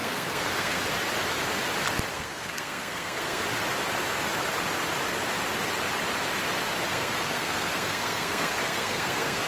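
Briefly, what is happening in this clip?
Small waterfall spilling over rock ledges into a pool.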